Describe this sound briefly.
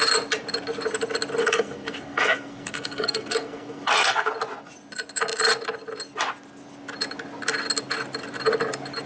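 Small metallic clicks and taps of a 4 mm Allen wrench working M5 socket-head bolts that fasten a metal spindle mount to a CNC router's Z-axis carriage.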